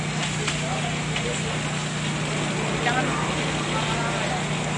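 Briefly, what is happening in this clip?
A pump engine runs steadily, feeding fire hoses whose water jets spray with a constant rushing noise. Scattered voices of firefighters and bystanders come and go over it.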